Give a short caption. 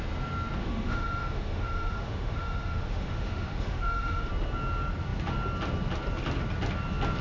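A tractor-trailer backing up: its reversing alarm beeps at an even pace over the low, steady running of the diesel engine.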